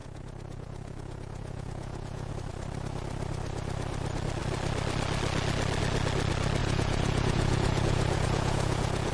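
Helicopter flying past: the fast rotor chop and engine grow steadily louder as it approaches, are loudest about seven and a half seconds in, then begin to fade as it moves away.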